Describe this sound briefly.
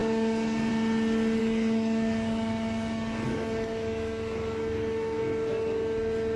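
Hydraulic power unit of a horizontal cardboard baler running.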